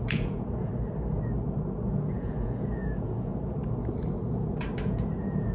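A lighter clicked to relight a tobacco pipe: one sharp click just after the start, then fainter clicks about four and a half seconds in, over a steady low hiss.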